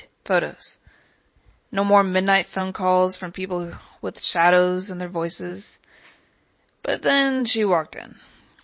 Speech > Solo speech
“One Last Case” (noir / mystery / reflective monologue)
A moody noir character piece full of rain-soaked tension and mystery. Ideal for voice acting practice, audio drama intros, or stylistic narration. Script: The rain hadn’t let up in three days. It tapped on the windows like it had something to say—but I’d stopped listening a long time ago. I told myself I was done. Closed the office. Packed up the files. No more missing husbands. No more “discreet” photos. No more midnight phone calls from people with shadows in their voices. But then she walked in. Green coat. Red lipstick. Eyes like she hadn’t slept in a decade. “You don’t know me,” she said, “but you knew my brother. He trusted you.” I shouldn’t’ve asked. I should’ve told her I was out of the game. But I didn’t. Because the thing is… I did know her brother. And I still had blood on my hands.
Script, noirstory, detectivemonologue, voiceover